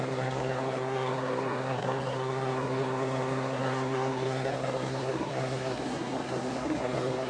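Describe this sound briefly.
Engine and propeller of a small high-wing light aircraft droning steadily in flight, heard from inside the cabin: a strong, unchanging low hum over a hiss of rushing air.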